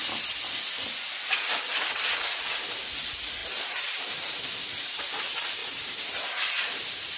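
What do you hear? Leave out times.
Compressed air hissing out of an air hose, blowing dust out of a furnace filter. The hiss flutters and dips several times.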